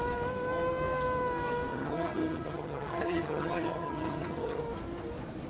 Les Halles, Paris, France - la litanie d'un escalator
il crie et tout le monde s'en fout